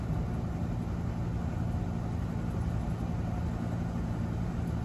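Semi truck's diesel engine and road noise heard from inside the cab while cruising on the highway: a steady low drone, with tyre noise from the wet pavement.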